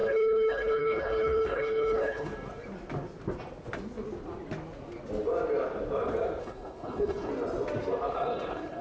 sudden alarm and building evacuation at Wroclaw bus terminal, back to normal after a few minutes, without notice
(Sony PCM D50)